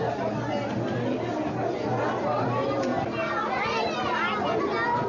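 Children's voices talking and calling out over one another, with one high-pitched child's voice rising about three and a half seconds in.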